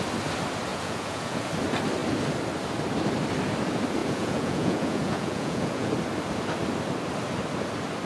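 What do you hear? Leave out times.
Heavy storm surf breaking and washing up the beach and around wooden groyne posts: a steady rush of waves and foam, with wind buffeting the microphone.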